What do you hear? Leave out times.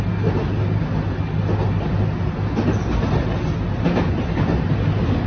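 Cabin running sound of a JR West 207 series electric commuter train with Toshiba IGBT inverter at speed: steady rail and wheel noise.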